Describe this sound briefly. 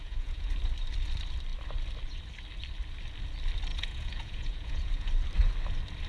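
Mountain bike riding: wind buffeting the chest-mounted action camera's microphone as a steady low rumble, with the bike rattling and clicking over a rough dirt track.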